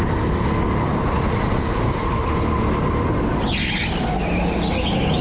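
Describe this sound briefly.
A Sodi SR5 200cc rental kart's engine running hard through a lap, its pitch climbing and falling as it accelerates and slows for corners.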